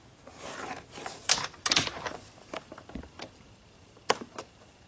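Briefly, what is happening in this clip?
Solar panel cables and their plug connectors being handled.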